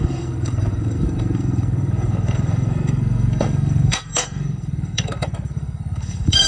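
Chinese TL43 43cc two-stroke brush-cutter engine running with a steady low buzz. It drops in level about four seconds in, and a few sharp clicks come near the end.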